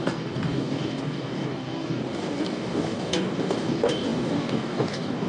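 Dozens of eggs frying in a wide pan of hot oil: a steady sizzle with a few sharp clicks scattered through it.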